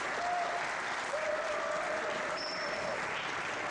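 Audience applauding: a steady round of clapping from a roomful of people.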